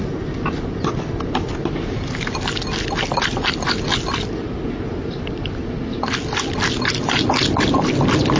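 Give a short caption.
Hands squeezing and kneading thinly sliced raw beef in a bowl, making quick wet squelching clicks. The clicks come in two spells.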